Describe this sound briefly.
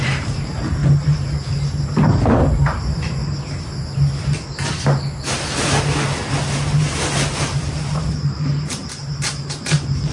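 Insects chirring steadily over a low steady hum.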